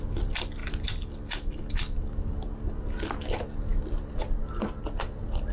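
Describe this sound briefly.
Close-miked chewing and biting of grilled sausages, with many quick, wet mouth clicks throughout.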